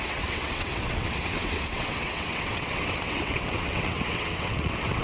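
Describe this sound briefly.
Wind buffeting the microphone over the rush of water along the bow of a sailing schooner under way.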